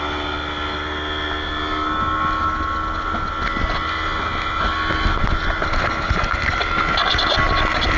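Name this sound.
motorboat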